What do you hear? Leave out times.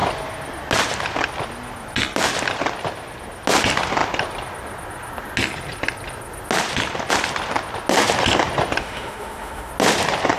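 Fireworks display.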